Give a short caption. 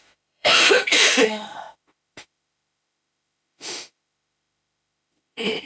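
A woman coughing hard in repeated fits.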